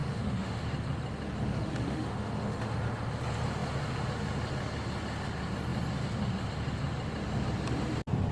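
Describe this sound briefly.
Steady motor-vehicle running noise.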